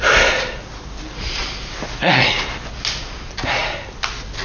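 A man sighs out a breath, then says a short "Эй" about two seconds in, the loudest sound here. A few faint clicks follow near the end.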